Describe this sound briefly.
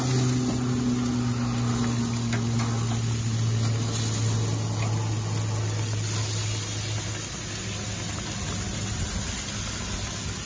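Kebabs sizzling on a gas grill and chapli kebabs frying in a pan of oil, a steady hiss.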